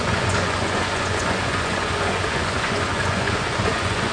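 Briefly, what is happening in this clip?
Creek water trickling over and between rocks, a steady hiss.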